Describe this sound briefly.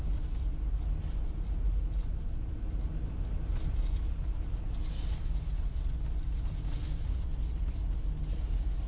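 Car driving along a road: steady low engine and road rumble.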